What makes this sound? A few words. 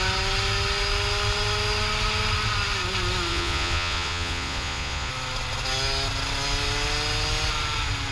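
kart engine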